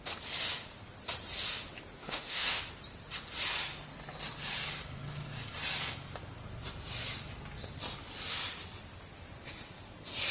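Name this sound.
insects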